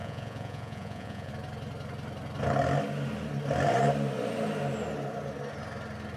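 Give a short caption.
Mitsubishi Triton DI-D turbo-diesel idling through a stock exhaust with a muffler delete pipe. It is revved in three pairs of quick blips, and after each the turbo gives a high, thin whistle that falls in pitch as the revs drop. The owner calls it a new little whistle and thinks it came with the new intercooler piping.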